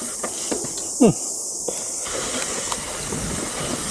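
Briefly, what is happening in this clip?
Mountain bike riding on a dirt trail: tyre and ground noise that surges and eases, with wind on the action camera's microphone.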